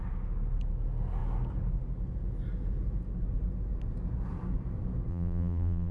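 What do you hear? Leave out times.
Car cabin noise while driving slowly: a steady low rumble of engine and tyres heard from inside the car, with a few faint ticks.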